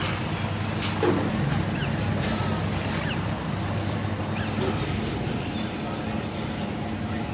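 Outdoor ambience: short, faint bird chirps over a steady low hum, with one soft knock about a second in.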